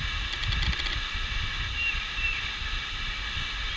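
Wind buffeting the microphone as a flickering low rumble, over a faint steady high whine. A few short, high whistled notes come and go, about four of them.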